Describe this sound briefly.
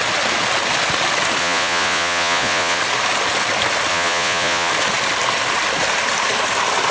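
Small waterfall splashing down mossy rocks into a shallow pool: a steady, unbroken rush and babble of falling water.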